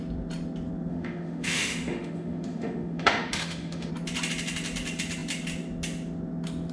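Bicycle chain being put back onto a new chainring: light metal clinks and a sharp clack about three seconds in, then two runs of rapid, even clicking from the drivetrain.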